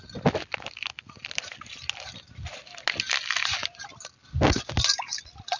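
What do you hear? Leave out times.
A hooked fish thrashing at the water's surface: a string of irregular splashes and crackles.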